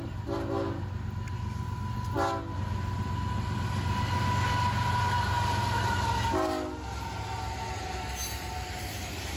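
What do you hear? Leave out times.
Florida East Coast freight train passing.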